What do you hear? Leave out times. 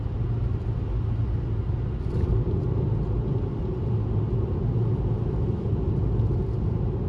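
Steady low rumble of a car driving at highway speed: engine, tyre and road noise, with a few faint ticks now and then.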